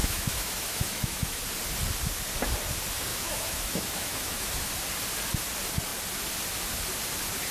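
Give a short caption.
Steady hiss of a small camera microphone.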